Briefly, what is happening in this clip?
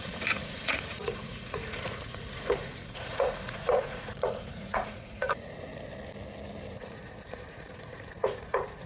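Home cooking in a pot: a series of sharp taps and clicks of a utensil against the pot as chopped vegetables are stirred.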